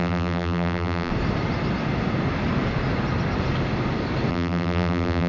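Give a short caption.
HO scale model diesel shunting locomotive running slowly. It makes a steady, low-pitched running noise over a background hiss.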